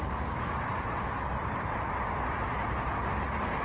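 Steady roar of road traffic, an even wash of noise with no single passing vehicle standing out, and one faint click about two seconds in.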